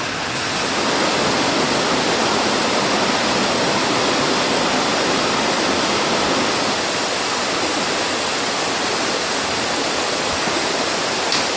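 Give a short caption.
Steady rushing of flowing stream water, an even wash of noise with no change in strength.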